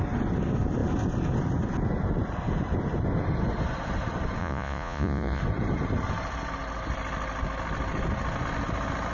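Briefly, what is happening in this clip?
DT-75 crawler tractor's diesel engine running under load as the tractor bulldozes manure with its blade.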